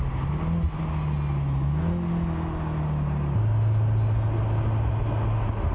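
Mercedes-AMG C63 S E Performance's 2.0-litre turbocharged four-cylinder engine running at speed, its note holding fairly steady with small rises, then dropping abruptly to a lower steady note just under three and a half seconds in.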